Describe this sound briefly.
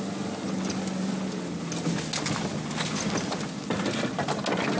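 Engine drone heard from inside the cabin of an off-road vehicle crawling over a rough forest track, its pitch rising and falling gently.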